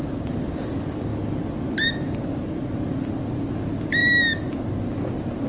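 Very young kitten mewing: two high, thin mews, a short one about one and a half seconds in and a longer, slightly falling one about four seconds in. A lower, wavering cat call follows near the end.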